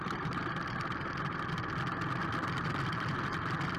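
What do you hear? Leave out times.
A motor vehicle's engine running at a steady pitch as it drives over dirt and cobblestone roads, with a constant hum and road noise.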